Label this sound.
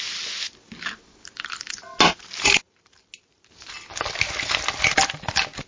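sizzling oil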